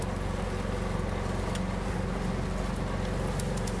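Golf cart's swapped-in 6.5-horsepower single-cylinder small engine running steadily under way, with scattered sharp clicks.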